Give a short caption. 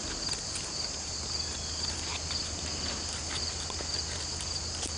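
Steady high-pitched insect chorus with a fast, even pulsing trill.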